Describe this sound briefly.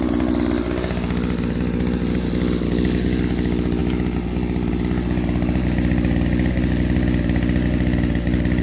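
Partner 351 two-stroke chainsaw idling steadily.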